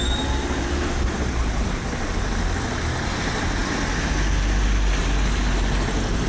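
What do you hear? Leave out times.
City street traffic: engines and tyres of passing vehicles.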